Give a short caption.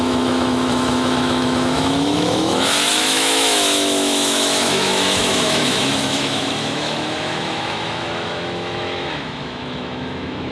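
Drag-race street car engines idling and revving, pitch rising and falling again and again, heard in several cuts from one car to another.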